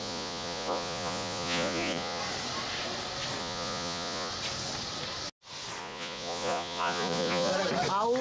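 Steady hiss with several people's voices calling and shouting across the field, faint in the first half and louder in the last few seconds; a faint knock comes about half a second in.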